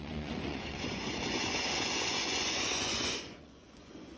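Ground fountain firework (anar, or flowerpot) hissing loudly as it sprays sparks, growing louder and then cutting off suddenly about three and a half seconds in.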